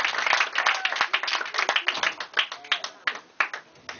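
Audience clapping, thinning to a few scattered claps and dying away near the end.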